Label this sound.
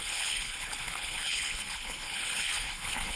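waves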